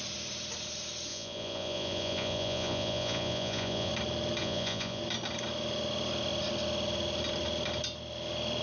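A shop machine's electric motor hums steadily. A hiss of air cuts off about one and a half seconds in, and the cut metal piece clinks lightly several times as it is handled.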